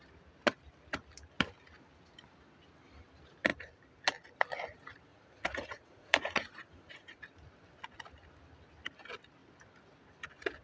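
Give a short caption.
Digging in hard soil.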